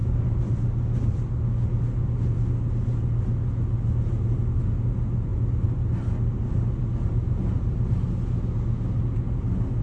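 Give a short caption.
MacNeil car wash tunnel running, heard from inside the car's cabin: a steady low hum with water spray hitting the windshield and body.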